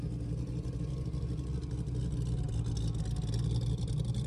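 Classic first-generation Ford Mustang hardtop's engine running at low revs as the car drives slowly past, a steady low engine note that grows a little louder about halfway through.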